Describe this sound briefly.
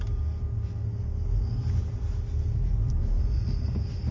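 Car driving on a snow-covered road, heard from inside the cabin: a steady low rumble of engine and tyres.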